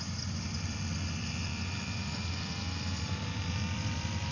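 Rice combine harvester's engine running steadily as it works the paddy, a low drone with a faint whine that rises slowly in pitch over the second half.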